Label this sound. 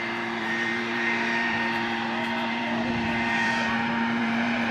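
motor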